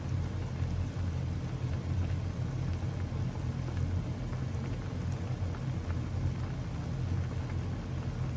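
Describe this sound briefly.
Instant ramen broth simmering in a thin aluminium pot, with a steady fine bubbling and popping over a low hum.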